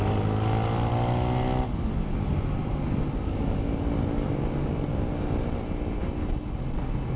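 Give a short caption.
Yamaha Sniper 155's single-cylinder four-stroke engine revving up under hard acceleration out of a corner.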